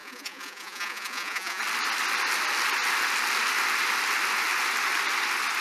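Audience applause, swelling about a second in and then holding steady and loud.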